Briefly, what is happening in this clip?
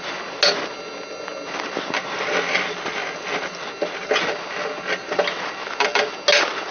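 Chef's knife cutting raw octopus: the blade clicks and scrapes against a ceramic dish.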